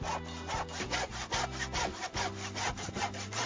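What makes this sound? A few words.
hand saw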